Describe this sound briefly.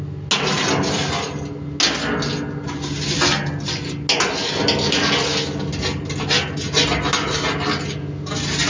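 A tool scraping and clanking against the steel tipper body of a Hyva dump truck, knocking off wet iron ore fines that have stuck to it, in irregular strokes. The truck's diesel engine runs steadily underneath.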